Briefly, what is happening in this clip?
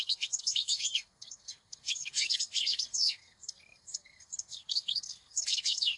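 A reed warbler–type songbird singing.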